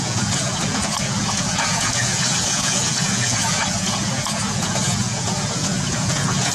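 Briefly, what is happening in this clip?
Macaques splashing and running through a shallow puddle.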